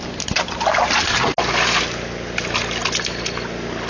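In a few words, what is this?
water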